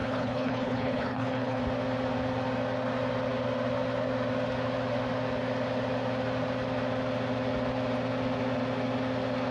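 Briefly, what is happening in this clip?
Electric fan motor running with a steady, unchanging hum.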